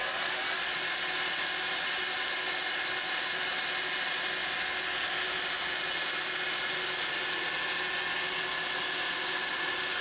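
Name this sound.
lathe spindle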